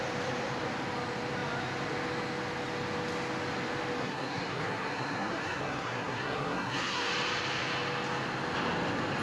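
Steady factory machinery noise with a constant hum, and a brighter hiss joining for a couple of seconds about three-quarters of the way through.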